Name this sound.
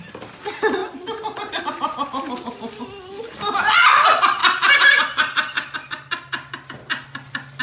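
laughter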